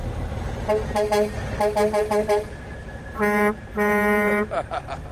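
Semi-truck horn honked in a rhythmic pattern on one steady pitch: three short toots, then five quick toots, then two longer blasts, the last about half a second long.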